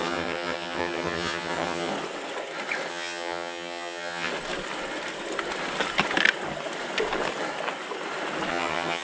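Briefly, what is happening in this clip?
Specialized Turbo Levo electric mountain bike riding down a rough dirt trail: steady tyre and trail noise with frequent knocks and rattles as it goes over bumps, a few louder jolts among them.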